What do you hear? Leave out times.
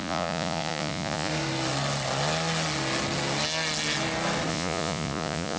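Radio-controlled aerobatic plane's motor and propeller holding a nose-up hover.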